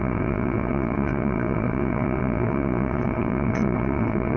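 A steady hum made of several held tones, unchanging in level, with a few faint short clicks over it.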